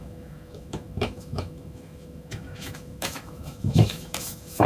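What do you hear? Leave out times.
Tarot cards being slid across, gathered and laid down on a cloth-covered table: soft scrapes and light taps.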